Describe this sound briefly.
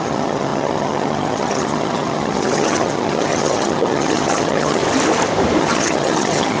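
Steady rush of flowing creek water.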